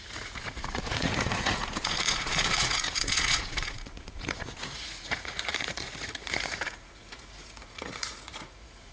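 A plastic bag crinkling as it is handled, with small plaster miniature bricks clicking and tumbling onto a bamboo tray. The busiest stretch runs from about a half to three and a half seconds in, with a few scattered clicks afterwards.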